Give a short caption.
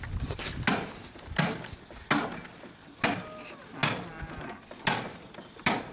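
Heavy cleaver chopping through the backbone of a hanging beef carcass to split it into two sides, each blow cracking through bone. A few scattered knocks come first.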